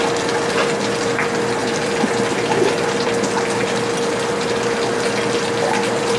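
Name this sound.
rain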